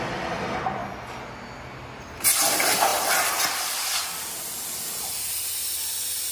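Plasma torch on a CNC plasma table cutting steel plate. After a softer hiss, the arc strikes almost two and a half seconds in with a sudden loud, steady hiss, then cuts out briefly at the very end.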